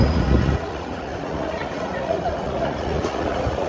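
Indistinct chatter of a small crowd over a steady low rumble, with a heavier rumble in the first second or so.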